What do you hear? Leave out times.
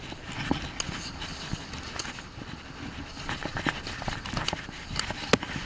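Fabric rustling and rubbing against a body-worn camera's microphone, with many irregular sharp clicks and knocks over a steady rushing noise.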